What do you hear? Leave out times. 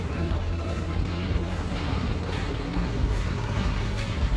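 V-twin cruiser motorcycle engine running steadily at road speed, heard from on the bike.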